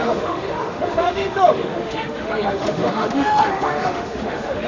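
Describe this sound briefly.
A crowd of people talking over one another: overlapping chatter of many voices, with no one voice standing out.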